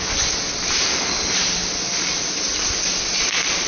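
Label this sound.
footsteps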